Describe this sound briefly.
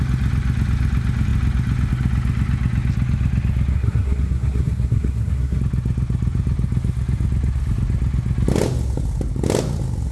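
Triumph Thruxton RS 1200 cc parallel-twin running through a Scorpion full header and Arrow slip-on silencer with carbon end cap, idling steadily.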